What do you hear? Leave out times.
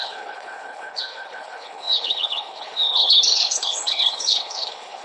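Birds singing.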